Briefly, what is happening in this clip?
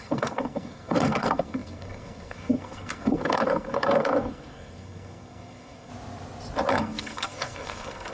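Metal clinking and clanking as the threaded fitting of a corrugated stainless steel hose is screwed onto a filter housing outlet and tightened with pliers: a run of sharp clicks and rattles.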